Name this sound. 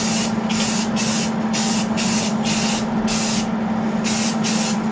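spray paint can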